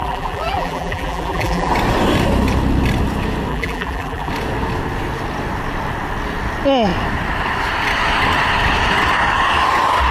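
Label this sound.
wind noise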